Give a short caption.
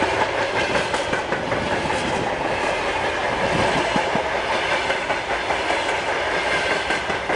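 GE C36-7i diesel-electric locomotive with its 16-cylinder engine running under power, growing steadily louder as it approaches and passes.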